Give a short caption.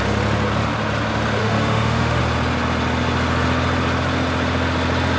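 Farm tractor's diesel engine running as it drives along, heard from the driver's seat.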